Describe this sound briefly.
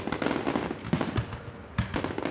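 Fireworks bursting overhead: clusters of rapid crackling pops and bangs, ending with two loud bangs close together.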